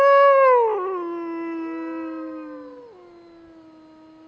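Wolves howling: a loud howl sweeps sharply up in pitch, holds, then drops to a lower, held note. A second howl joins at a higher pitch for about a second, and from about three seconds in a quieter, long, steady howl carries on.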